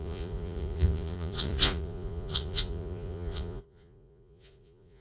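Handling noise and about half a dozen sharp clicks as a small panel-mount power switch is handled, over a steady low hum. The noise and clicks stop abruptly about three and a half seconds in, leaving a quiet hum and a few faint ticks.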